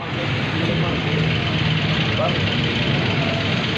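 A steady, even engine-like hum with faint voices in the background.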